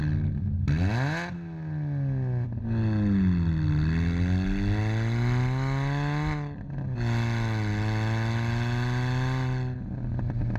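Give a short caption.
Loud exhaust note of an R53 Mini Cooper S's supercharged 1.6-litre four-cylinder running through a straight-through exhaust with no muffler, heard at the tailpipes while driving. The engine pitch climbs and drops back several times as the car accelerates and eases off.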